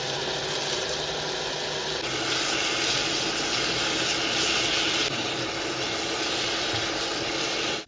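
Enoki mushrooms and tomatoes sizzling in a frying pan as a silicone spatula stirs them: a steady hiss that grows brighter in the middle while they are tossed, then cuts off just before the end.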